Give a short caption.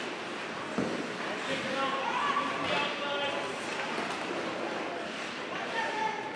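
Ice hockey game heard from the stands of an echoing arena: spectators' voices and shouts over steady hall noise.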